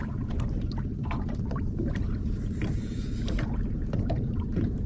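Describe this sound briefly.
Boat's outboard motor running steadily at trolling speed, a constant low hum, with occasional short knocks and clicks from gear being handled in the boat.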